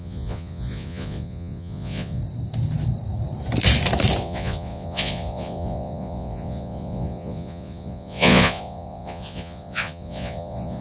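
Dry twigs crunching and snapping, with two loud snaps about three and a half and eight and a half seconds in and small crackles and rustles between.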